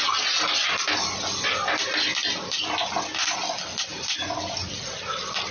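Shallots, green chillies and garlic sizzling in hot oil in a clay pot, with a slotted metal spatula scraping and clicking against the clay as it stirs them.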